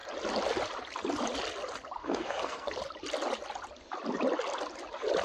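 Water sloshing and swishing around legs wading through a knee- to thigh-deep creek, swelling in uneven surges with each stride.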